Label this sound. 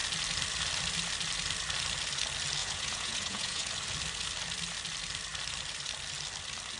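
running water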